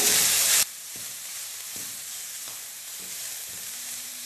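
Shredded cabbage and grated carrot sautéing in oil in a stainless steel kadai, stirred with a spatula that scrapes lightly against the pan. A louder sizzling hiss for about the first second drops off suddenly to a softer steady sizzle with faint scrapes.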